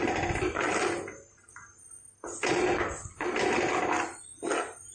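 Steel spoon stirring a thin prawn curry in a clay pot, in several separate strokes of scraping and sloshing.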